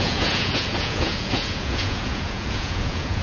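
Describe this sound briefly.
Double-stack intermodal freight train's well cars rolling past, a steady rumble with the wheels clacking over rail joints.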